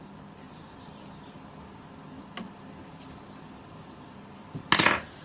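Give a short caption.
Small model parts handled on a workbench.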